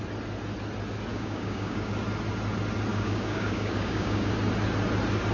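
Woodworking round rod making machine running as a wooden rod feeds through its rubber feed rollers: a steady motor hum under a wide rushing noise that slowly grows louder.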